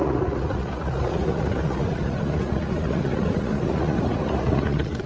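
Automatic car-wash machine heard from inside the car's cabin: water spraying onto the windshield and a rotating wash brush sweeping down over the glass, a steady rushing noise that eases slightly near the end.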